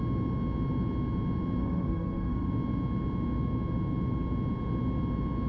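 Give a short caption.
Boeing 737 MAX 8's CFM LEAP-1B turbofan engines at climb power, heard inside the cabin: a steady, loud deep rumble and rush of air with a high whine holding one pitch.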